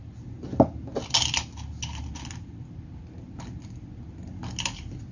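A plastic pen clicks down on a desk, then a correction tape rasps in short scratchy strokes over a paper worksheet. A few more light desk clicks come near the end as the tools are swapped.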